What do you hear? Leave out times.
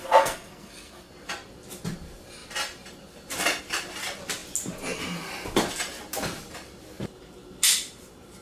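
Scattered clinks and knocks of metal hand tools and loose porcelain tile on a tile floor during tile removal.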